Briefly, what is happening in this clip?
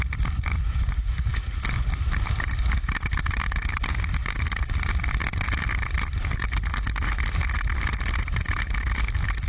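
Wind buffeting the microphone of a calf-mounted action camera on a snowboard riding fast, mixed with the board scraping over packed snow.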